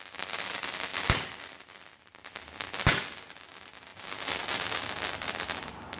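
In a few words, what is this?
Roman candle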